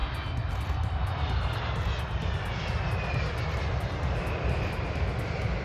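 Jet engines of an ANA Boeing 777-300 airliner as it lands: a steady rumble with a high whine that falls in pitch as the plane comes onto the runway and rolls past.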